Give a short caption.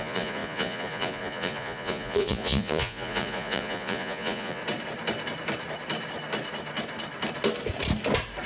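1923 Fairbanks Morse 3 hp Z hit-and-miss engine running with no load.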